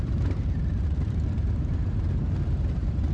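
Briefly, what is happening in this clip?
A procession of motorcycles, mostly cruisers, riding slowly past one after another, their engines running at low revs. The engine sound is loud and steady, with no breaks.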